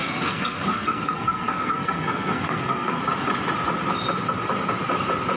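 Kobelco hydraulic excavator running: a steady engine noise with a steady high whine over it.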